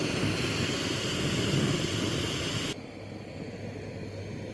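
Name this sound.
river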